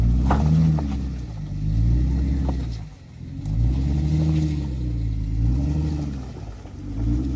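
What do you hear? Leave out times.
Four-door Jeep Wrangler's engine at low speed, revving up and dropping back in repeated short throttle swells as it crawls over boulders. A few sharp knocks come through now and then.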